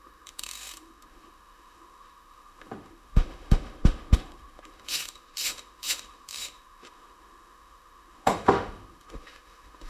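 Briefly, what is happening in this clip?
Metal spark plug tool worked through the plug access hole of a Firman W2100i inverter generator's housing, clicking and knocking.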